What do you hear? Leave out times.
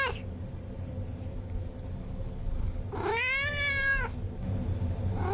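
A domestic cat meowing nervously.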